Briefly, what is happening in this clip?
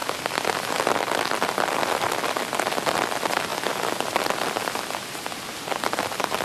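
Heavy typhoon rain hissing on grass, leaves and a puddled path, with scattered drop ticks.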